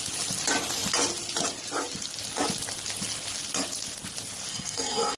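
Sliced onions sizzling in hot mustard oil in a metal kadai, with a metal spatula stirring and scraping against the pan in a few sharp clinks.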